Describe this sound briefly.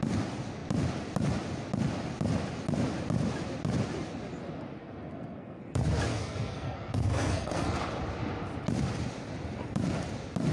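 Aerial firework shells bursting in quick succession.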